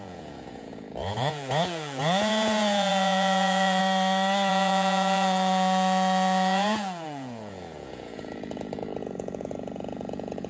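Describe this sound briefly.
Neotec Husqvarna 372-clone two-stroke chainsaw making three cuts through a log.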